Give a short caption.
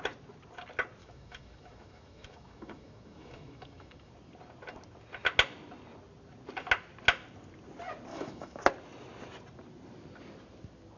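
Light, irregular metal clicks and clinks of bolts and hand tools being handled while bolts for the ABS module brackets are fitted and threaded in by hand.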